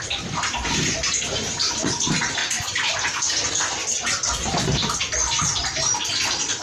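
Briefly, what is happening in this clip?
Soapy wash water splashing and sloshing in a single-tub washing machine's tub as clothes are dropped in and pushed under, with irregular louder splashes.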